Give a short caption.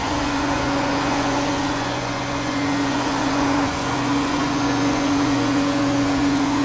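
Vacuum cleaner running steadily.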